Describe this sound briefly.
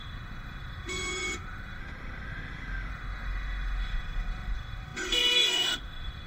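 Dense street traffic: steady low engine and road noise.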